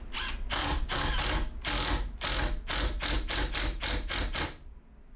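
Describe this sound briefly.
Cordless drill driving a screw down into the wooden rail of a rocking chair, in runs of rapid, evenly spaced knocks with short pauses between them.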